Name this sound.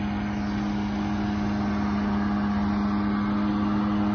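engine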